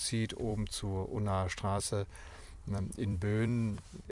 Weetfeld, Hamm, Germany - Ersatz-Aue entlang der Autobahn...
Looking at the Wetlands along the Motorway…
“Citizen Association Against the Destruction of the Weetfeld Environment”
(Bürgergemeinschaft gegen die Zerstörung der Weetfelder Landschaft)